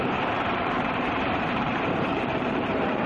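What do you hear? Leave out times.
Yamaha XT250 single-cylinder four-stroke motorcycle engine running under way, heard from on the bike under a steady rush of wind and road noise. The engine note dips and climbs again a couple of times as the throttle changes through the bends.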